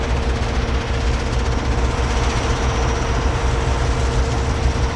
SBG, El Pujol - Siega
En las dos primeras semanas de Julio tiene lugar la siega en prácticamente todos los campos de la zona. Aquí una segadora realizando su faena en el campo cercano a El Pujol. WLD
St Bartomeu del Grau, Spain